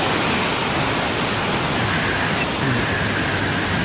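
Waterfall running: a loud, steady rush of falling water that fills the whole sound.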